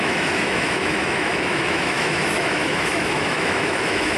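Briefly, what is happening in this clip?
R46 subway car running at speed through a tunnel, heard from inside the car: a loud, steady rumble of wheels on rail.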